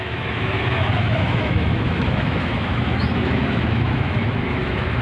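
Steady street traffic noise, a constant hum and rush of passing vehicles. A vehicle horn starts right at the end.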